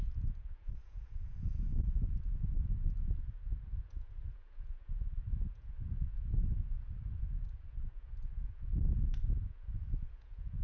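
Uneven low rumbling noise on the microphone, with a few faint clicks from a computer keyboard as terminal commands are typed.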